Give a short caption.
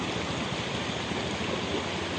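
Shallow stream fed by hot-spring outflow, rushing over stones in a steady, even wash of water noise.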